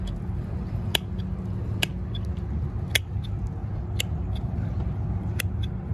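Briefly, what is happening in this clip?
Red-handled hand pruners snipping through the tough roots of an Operculicarya decaryi.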